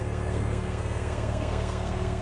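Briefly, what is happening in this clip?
Heavy snowblower's engine running steadily under load, a continuous loud machine drone with a steady low engine note.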